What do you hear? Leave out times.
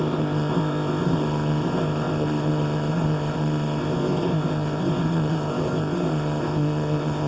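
Case 580ST backhoe loader's diesel engine idling steadily.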